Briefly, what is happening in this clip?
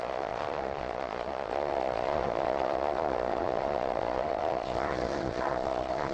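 Heavy wind rushing over a bike-mounted camera at freeway speed, with the steady note of a 2007 Yamaha R6's inline-four engine cruising underneath.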